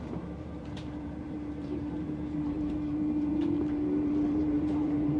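MF77 metro train pulling out of a station and picking up speed: a steady, single-pitched electric whine grows louder over the running noise of the car, with a few light clicks.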